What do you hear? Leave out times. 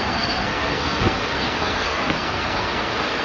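Outdoor street ambience: steady traffic noise with distant voices, its character changing suddenly at each of several cuts.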